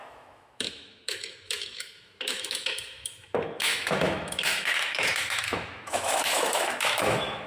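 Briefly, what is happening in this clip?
Balls rolling and clattering through a wooden marble run, a rapid jumble of clicks and knocks as they hit the track and each other.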